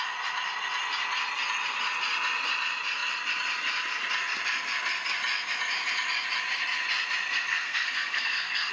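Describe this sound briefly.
Model trains running on the layout.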